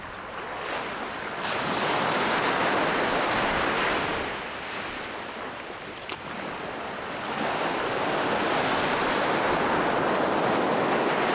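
Small waves breaking on a sand-and-shingle beach and washing back, the surf swelling twice. A few light clicks and some wind on the microphone near the end.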